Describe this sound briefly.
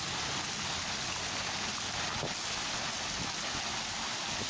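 Fountain jet spraying water up and splashing back down into a shallow pool: a steady rushing hiss of falling water, with a couple of brief knocks.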